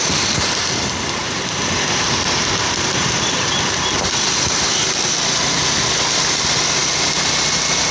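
A motor vehicle's engine running under steady road and wind noise, heard from aboard the vehicle as it drives along, with a few short knocks.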